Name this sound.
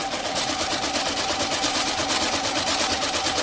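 bill counter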